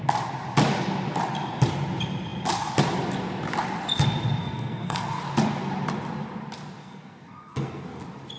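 One-wall handball rally: a hard rubber ball smacked by hand and bouncing off the wall and floor, a sharp echoing smack about every half second, with short sneaker squeaks on the hall floor. The hits stop about five and a half seconds in, leaving a lull with one more knock near the end.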